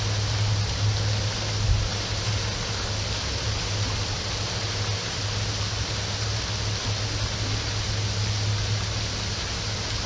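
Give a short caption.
Pond fountain spraying: a steady, even watery hiss. A low steady hum runs underneath for most of it.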